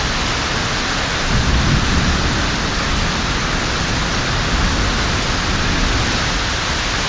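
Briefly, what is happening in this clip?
Steady heavy rain, with low rolls of thunder that swell and fade several times.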